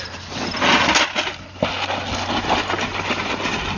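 Two pigs crunching and chomping pelleted feed from a plastic feed tub, an irregular crackle of chewing, with a louder clatter about a second in.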